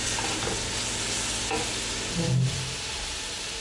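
Soffritto sizzling in a large aluminium pot as a wooden spoon stirs it, with a couple of sharp clicks from the spoon. A short low voice sound about two and a half seconds in.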